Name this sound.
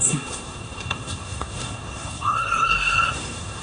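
monkey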